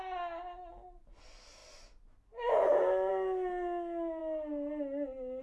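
A woman wailing in drawn-out, theatrical crying. A long wail slides down in pitch and fades out about half a second in, a noisy gasping breath follows, then a louder wail starts a little before halfway and sinks slowly lower.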